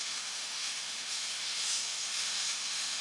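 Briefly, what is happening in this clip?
Meat sizzling as it fries in a skillet over a campfire.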